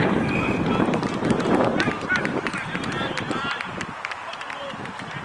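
Rugby players shouting and calling across the pitch, several raised voices in short bursts, over a low uneven rustle with scattered clicks.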